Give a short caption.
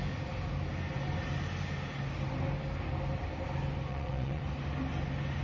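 Diesel engine of a JCB backhoe loader running steadily under load while it loads crushed stone into a tipper lorry.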